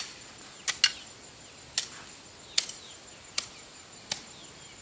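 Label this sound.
chopping tool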